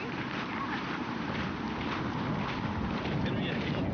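Wind blowing on the microphone, with faint voices of people talking as they walk closer near the end.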